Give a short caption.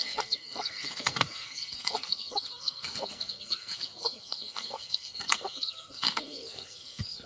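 Hoe blade chopping into soil in repeated separate strikes.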